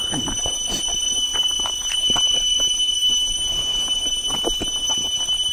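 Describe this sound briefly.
A steady high-pitched tone holds throughout, with scattered short clicks and faint voices underneath.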